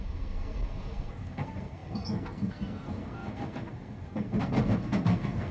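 Steady low rumble inside a railway passenger carriage, with scattered clicks and knocks that come thicker near the end.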